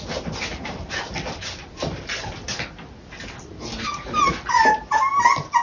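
Rottweiler puppy whimpering: a run of short, high squeaky cries starting about four seconds in, after a stretch of faint light tapping.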